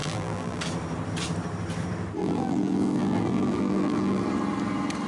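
Footsteps on concrete pavement, about one every half second or so. About two seconds in, a motor vehicle's engine comes in louder and runs steadily.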